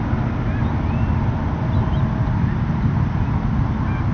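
Steady low rumble of a Gulfstream G-IV business jet's engines as it lands, with a few faint, short bird chirps over it.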